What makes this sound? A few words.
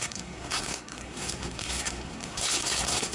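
plastic bag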